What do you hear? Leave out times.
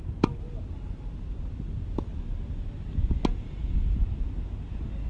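Tennis ball being struck by rackets and bouncing on the court in a rally.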